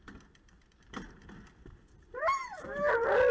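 Alaskan malamutes howling and yelping excitedly, several overlapping rising-and-falling cries that start a little over two seconds in. A few faint clicks and knocks come before them.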